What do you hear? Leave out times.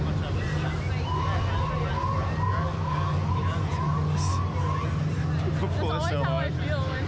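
Steady low hum of a Dinosaur ride vehicle running.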